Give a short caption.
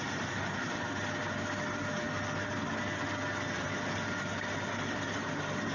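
Soybean washing machine running steadily, its drive motor humming with a few constant tones over the even noise of the churning tub.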